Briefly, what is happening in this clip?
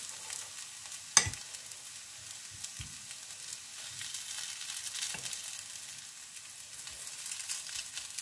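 Broccoli patties sizzling and crackling in a little oil in a frying pan, with knocks and scrapes of a spatula and fork against the pan as they are turned.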